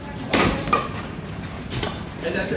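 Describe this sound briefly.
Badminton rally ending: a few sharp racket strikes on the shuttlecock.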